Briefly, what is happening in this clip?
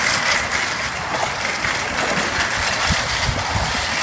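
Shopping cart with a metal frame and plastic basket rolling fast over asphalt, its casters and frame rattling, and getting steadily quieter as it moves away.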